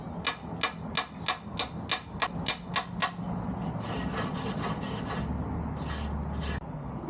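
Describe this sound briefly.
Chipping hammer knocking slag off a fresh arc weld on a steel firebox door.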